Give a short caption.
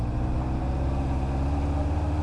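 Honda CBF600's inline-four engine running as the bike is ridden over loose sandy slush.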